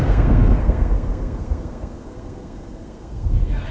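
A deep, loud rumbling boom that peaks about half a second in and fades over the next couple of seconds, with a shorter swell of rumble near the end.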